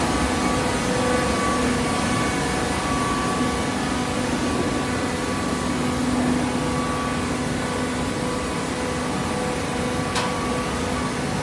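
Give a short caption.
Horizontal baling press and its hydraulic power unit running while baling coconut fibre.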